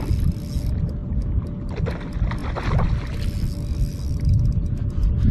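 A hooked bass splashing at the surface beside a boat as it is reeled in, over a steady low rumble of wind and water on the boat, with a few short knocks.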